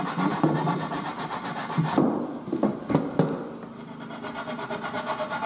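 Hand-sanding the rounded-over end of an oak stair floor capping with folded sandpaper: quick back-and-forth scraping strokes, turning to lighter, steadier rubbing about three and a half seconds in.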